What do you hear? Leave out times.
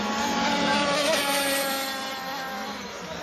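Several 26–35cc two-stroke petrol RC racing boats running at full speed around the course, their engine notes overlapping and wavering up and down in pitch as the boats pass and turn.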